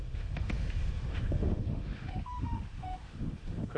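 Wind buffeting the camera microphone, a loud uneven low rumble, with a few short faint tones about halfway through.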